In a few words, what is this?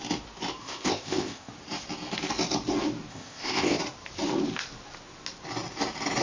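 paper rustling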